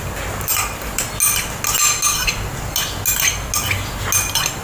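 Metal spoon clinking and scraping against a ceramic bowl in a quick, irregular run of light taps as soaked dried shrimp are spooned out of it.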